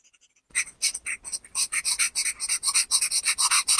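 Felt-tip marker tip scratching on paper in rapid short back-and-forth strokes as it fills in small squares. The strokes begin about half a second in, after a near-silent pause.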